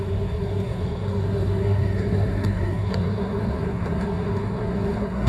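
Ford Transit Connect van's engine running steadily at low speed as it pulls in, with a steady hum and low rumble. A sharp knock near the end.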